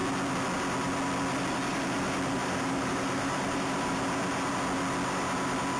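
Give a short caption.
Raspberry harvester running steadily as it works along a row of canes: a constant engine drone with a steady higher whine above it.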